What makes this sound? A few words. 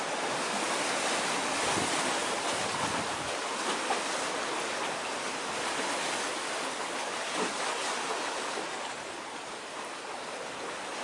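sea waves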